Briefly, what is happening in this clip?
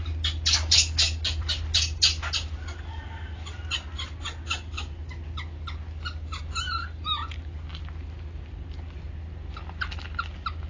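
Short, high-pitched chirping calls come in small clusters of two or three, several times, with scattered clicks, over a steady low hum.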